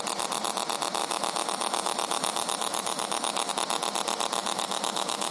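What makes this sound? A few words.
TIG welding arc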